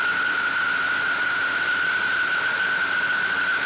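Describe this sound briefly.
Marquart Charger biplane in flight, heard from the open cockpit: steady engine and propeller drone under rushing air, with a steady high whine.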